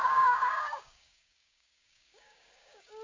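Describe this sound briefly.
A young woman screaming.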